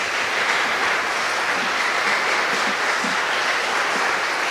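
A congregation clapping, steady and unbroken, as a show-of-enthusiasm vote.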